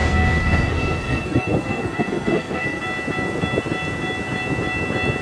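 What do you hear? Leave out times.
A train rolling past.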